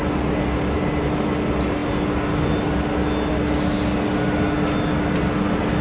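Steady drone of aircraft machinery heard inside an airliner's tail compartment, with a constant low hum tone over a rumble and no change in pitch or level.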